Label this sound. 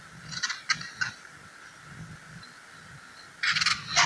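handling noise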